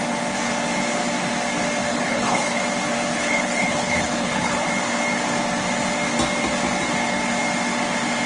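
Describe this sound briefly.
Electric stand mixer running steadily on high speed, its whisk beating egg yolks as hot sugar syrup is poured in.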